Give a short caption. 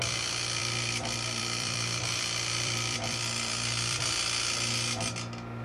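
A club scanning light's mirror stepper motor running noisily.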